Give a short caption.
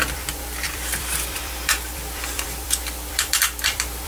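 Irregular small clicks, taps and short scrapes of a multimeter's circuit board, metal shield and screws being handled and worked with a small screwdriver and tweezers, over a steady low hum.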